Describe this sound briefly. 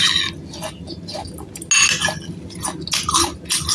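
Close-up mouth sounds of someone eating fruit salad.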